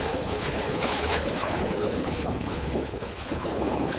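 Outdoor crowd ambience: a steady low rumble under the chatter of people nearby.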